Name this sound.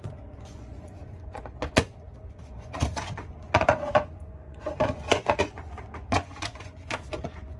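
cabinet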